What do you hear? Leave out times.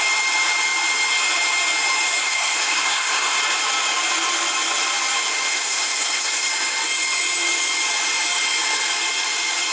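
Bandsaw running steadily and cutting padauk hardwood into knife-handle scales: a constant machine noise with a faint high tone.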